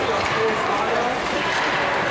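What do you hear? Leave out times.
Ice hockey game in an indoor rink: a steady wash of skates on ice and background voices of spectators and players, with occasional knocks of sticks and puck echoing in the arena.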